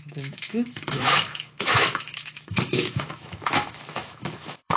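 A shrink-wrapped trading card box being handled and unwrapped: plastic wrap crinkling and cardboard rubbing in a series of short rustling bursts.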